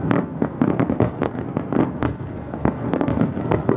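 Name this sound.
fireworks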